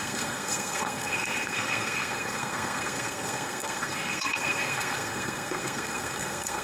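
Metal spoon clinking against a steel cooking pot and metal plate as fried chicken pieces are ladled out, with a few clinks at the start and a sharp double clink, the loudest sound, about halfway through. Underneath, a steady hiss with scattered faint crackles from the wood fire.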